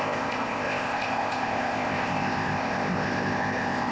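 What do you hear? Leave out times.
Steady mechanical hum with a hiss from a powered-up Deckel FP5CC CNC milling machine standing idle, not cutting.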